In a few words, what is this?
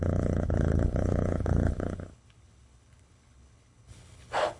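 cat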